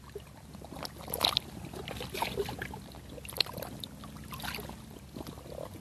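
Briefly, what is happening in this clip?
Small waves lapping against shoreline rocks on calm sea water.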